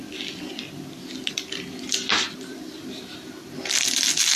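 Crinkle material in a soft fabric baby toy rustling as it is handled: mostly faint, with a couple of light clicks about two seconds in and louder crinkling near the end.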